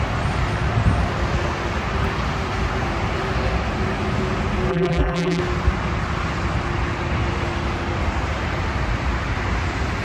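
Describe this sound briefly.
Steady motorway traffic, cars passing continuously, with wind rumbling on the microphone.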